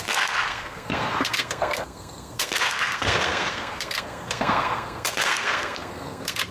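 Frequent sharp gunshots, often in quick pairs, each followed by a trailing echo across the shooting range. Among them is a shot from a .25 calibre Kral Puncher Jumbo PCP air rifle.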